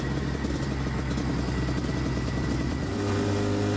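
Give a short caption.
125cc two-stroke kart engine running under throttle.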